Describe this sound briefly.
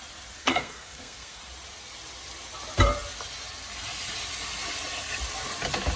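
Raw chicken pieces sizzling in hot oil and fried onion in an aluminium pressure cooker while being stirred with a wooden spoon.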